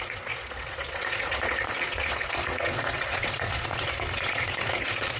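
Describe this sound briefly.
Boiled potato chunks sizzling and crackling as they fry in hot oil in a non-stick kadai, stirred with a spatula.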